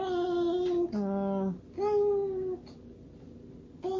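Young child singing three short held notes in a row, each under a second, the middle one lower than the other two.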